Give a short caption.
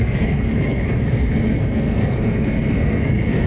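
E7/W7-series Hokuriku Shinkansen train heard from inside the passenger cabin, running at speed. A steady, loud rumble of wheels and running gear carries a thin, steady high whine above it.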